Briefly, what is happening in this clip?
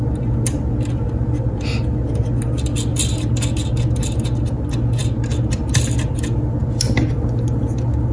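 Scattered small metal clicks and taps as terminal tabs on the back of a C3 Corvette instrument cluster's metal housing are handled by hand and with needle-nose pliers.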